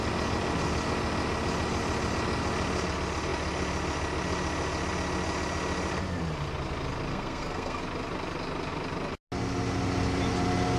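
A large engine running steadily, with its pitch dropping briefly about six seconds in. After a short gap near the end, a similar steady engine hum carries on with a higher tone in it.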